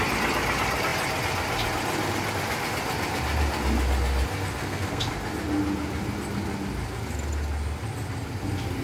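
Engine of a loaded Mitsubishi Fuso diesel truck running at idle with street traffic noise. A low rumble swells up twice, about four seconds in and near the end.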